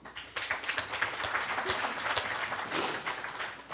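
Audience applauding, a spread of scattered hand claps that starts about half a second in and dies away near the end.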